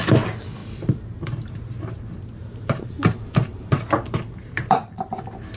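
Wire balloon whisk beating a cake batter in a bowl: a brief stretch of scraping whisking noise at the start, then a dozen or so sharp irregular clicks as the metal wires knock against the bowl, the loudest about four and a half seconds in.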